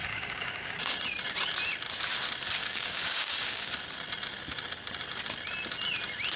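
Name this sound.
pouring soil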